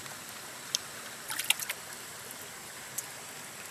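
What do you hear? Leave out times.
Splashing in shallow muddy creek water as hands and feet work through it, in scattered bursts.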